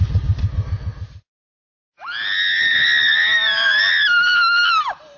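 A low, pulsing rumble that fades out, then after a brief silence a loud, long human scream lasting about three seconds that falls off and cuts out near the end.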